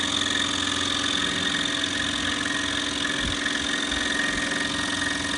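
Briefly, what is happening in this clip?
Electric scroll saw running with a steady hum.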